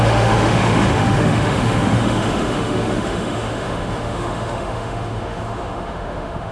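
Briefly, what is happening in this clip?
British Rail Class 56 diesel locomotive 56302 running light engine.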